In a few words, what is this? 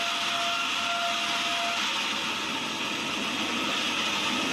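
sawmill saw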